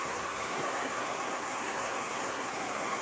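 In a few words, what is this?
floodwater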